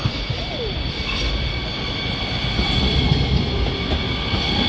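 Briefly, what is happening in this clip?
Siemens Desiro HC double-deck electric multiple unit of the Rhein-Ruhr-Express running past close by, its wheels and running gear rumbling with a steady high-pitched whine above.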